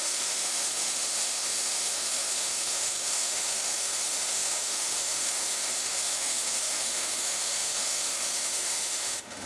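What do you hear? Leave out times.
Drillcom RD32 rock drill boring a 70 mm hole into hard granite with a button bit: a loud, steady, harsh drilling noise.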